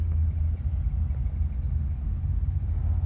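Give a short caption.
A car engine running with a steady low rumble.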